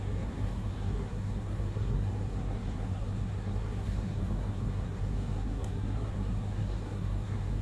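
Steady low electrical hum with background noise on the microphone, and two faint clicks about three and a half and five and a half seconds in.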